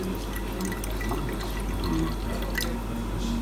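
A few faint, short clicks and taps from a Yixing clay teapot being handled, over quiet room sound.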